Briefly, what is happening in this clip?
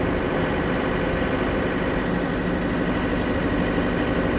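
Steady drone of a vehicle's engine and road noise heard from inside its cab while driving at an even speed, with a constant low hum.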